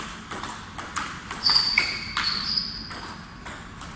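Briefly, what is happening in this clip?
Table tennis ball clicking off the paddles and table in several rallies, each hit a short bright ping.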